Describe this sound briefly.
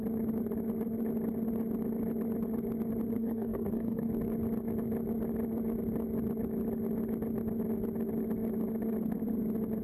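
Zero FX electric motorcycle on the move.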